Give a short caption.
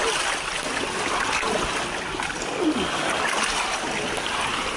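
Sea water lapping and splashing against a bamboo raft, with a few short, sharp splashes or knocks.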